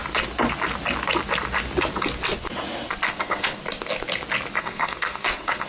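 Cat sucking at the teat of a plastic feeding bottle: rapid wet smacking clicks, about four a second.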